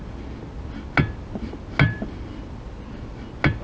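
Three sharp metallic clinks, each with a brief ring, as a connecting rod knocks against the aluminium block of a Toyota 1NZ-FE while the crankshaft is turned by hand: the rod is hitting the block, which still needs clearancing.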